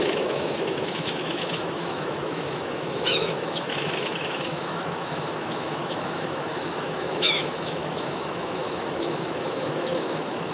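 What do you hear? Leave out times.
A steady, high-pitched insect trill runs on.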